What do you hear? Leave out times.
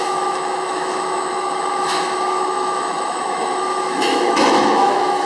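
Electric motors of a 10-litre vacuum emulsifying mixer running with a steady whine.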